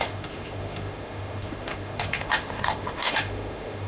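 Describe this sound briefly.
.223 Remington cartridges being thumbed into a Tikka T3 three-shot polymer rifle magazine.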